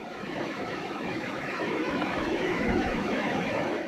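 Floodwater rushing across a flooded street: a steady, even wash of water noise that swells in at the start and fades out near the end.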